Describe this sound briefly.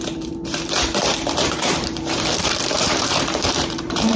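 Crinkly plastic bouquet wrapping rustling and crumpling in repeated bursts as a bunch of roses is unwrapped.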